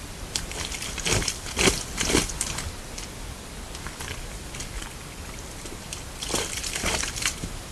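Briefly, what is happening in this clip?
Red deer stepping through a mud wallow and the grass around it: scattered squelches, rustles and crackles.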